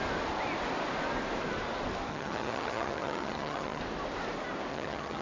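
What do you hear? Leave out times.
Ocean surf washing on the beach, a steady rush of water, with faint voices of people mixed in.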